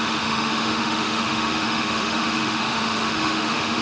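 Cincinnati tool and cutter grinder running steadily: an even motor hum with a hiss over it.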